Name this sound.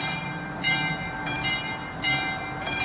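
crossing bell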